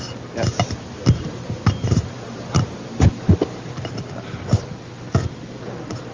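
Scattered sharp clicks and knocks, a dozen or so at uneven intervals, over a steady low hum.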